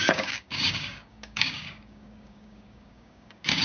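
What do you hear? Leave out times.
Plastic toy car being pushed along a toy road mat.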